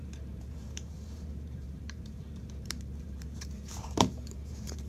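A few faint, short clicks and taps from scissors and a cardstock greeting strip being handled, with one sharper tap about four seconds in, over a steady low hum.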